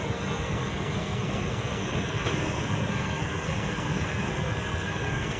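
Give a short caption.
Inside a pickup's cab at highway speed: a steady drone of engine, tyre and wind noise, strongest in the low end.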